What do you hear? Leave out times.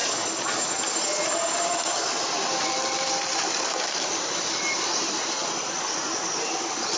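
Steady high-pitched insect drone.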